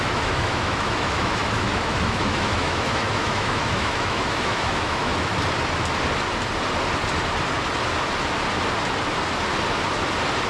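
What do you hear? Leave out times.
Steady rain falling, an even hiss with no let-up.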